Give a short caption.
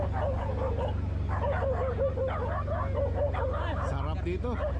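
Engine of an open utility vehicle running steadily while it drives, under a dense run of short, repeated animal calls from the farm, tagged as dog-like barking or yapping.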